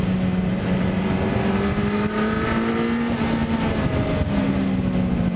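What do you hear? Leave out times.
Sport bike engine under way, its pitch rising and falling several times as the rider works the throttle through the curves, over a steady rush of wind and road noise.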